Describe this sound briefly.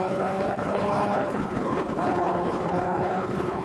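100cc two-stroke kart engine heard on board at racing speed.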